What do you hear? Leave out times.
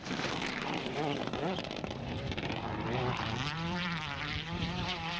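Skoda Fabia WRC rally car's turbocharged four-cylinder engine at full throttle on a gravel stage.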